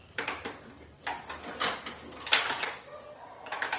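Several short rustling and knocking sounds of small objects being handled, unevenly spaced, the loudest about two and a half seconds in.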